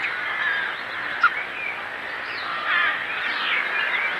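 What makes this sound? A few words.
birds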